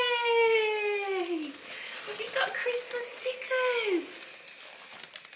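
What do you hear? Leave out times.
Paper wrapping crinkling and rustling as a toddler unwraps a present.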